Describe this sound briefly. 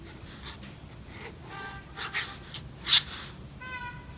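Fountain pen nib scratching across sketchbook paper in short, uneven strokes.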